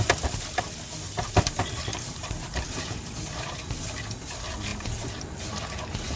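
Silicone spatula stirring and scraping bulgur and chopped onion in a stone-coated pot, giving soft, irregular scrapes and taps, while they toast in oil over low heat.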